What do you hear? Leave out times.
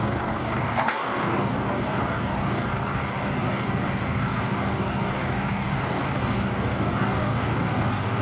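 A heavy engine running steadily, with a few sharp knocks.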